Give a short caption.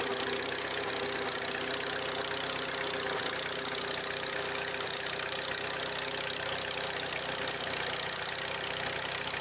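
Standard Fordson tractor's petrol-paraffin engine running steadily under load while pulling a trailed plough through stubble.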